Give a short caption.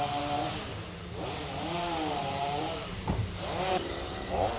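Chainsaw running, its engine pitch rising and falling again and again as the throttle is worked.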